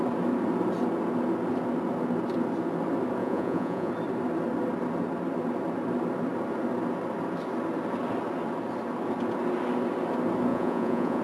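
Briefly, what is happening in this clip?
Steady road and engine noise inside a car's cabin while driving along a paved road.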